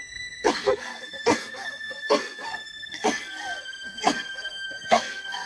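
A person coughing over and over, about one cough a second, each cough followed by a short hoarse sound.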